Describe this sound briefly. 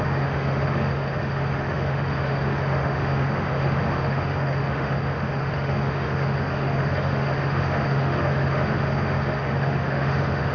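Heavy diesel semi-truck engine running with a steady, unchanging low drone, with road and traffic noise.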